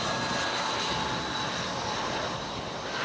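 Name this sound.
jet airliner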